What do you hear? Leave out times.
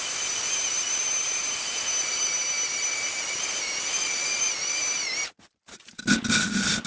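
Handheld electric core drill with a large hollow core bit boring into soft rock: a steady high motor whine over a grinding hiss, its pitch sagging now and then as the bit bites under load. The sound cuts off suddenly several times and starts again.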